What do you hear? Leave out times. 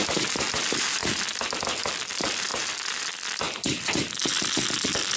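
Consumer firework cakes fired together in a finale.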